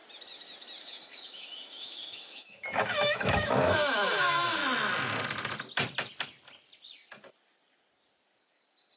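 Birds chirping faintly, then a wooden door creaking open in one long creak that slides down in pitch, ending in a sharp knock and a few light clicks.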